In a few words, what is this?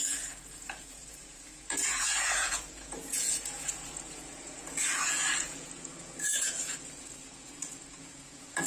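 stirring pot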